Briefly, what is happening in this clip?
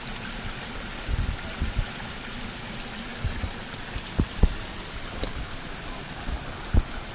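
Water pouring steadily from a spring fountain's pipe spout into a stone trough, with frequent low thumps of wind on the microphone.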